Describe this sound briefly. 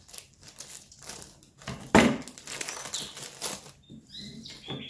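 Plastic shrink-wrap on a rolled canvas crackling and rustling as it is cut open with scissors and handled.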